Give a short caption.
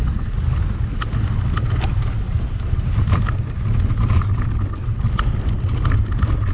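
Mountain bike ridden over a rough trail: heavy wind rumble on the microphone with the clatter and rattle of the bike over bumps.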